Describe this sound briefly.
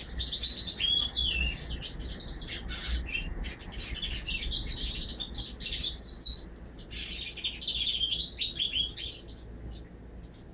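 Siskin × canary hybrid singing.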